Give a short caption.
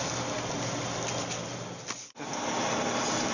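Gloved hands working an egg-coated whole fish in flour on a plate: soft rustling and handling with scattered light knocks on the plate, over a steady background hum.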